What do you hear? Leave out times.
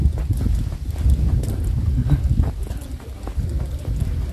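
Footsteps of someone walking on a hard path, a run of short clicks over a low steady rumble on the microphone.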